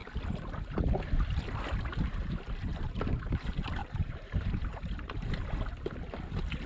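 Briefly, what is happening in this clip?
Wind buffeting the microphone over water splashing and slapping against the hull of a sailing kayak under way, in uneven gusts.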